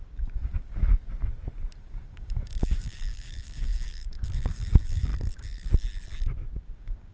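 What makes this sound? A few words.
fishing reel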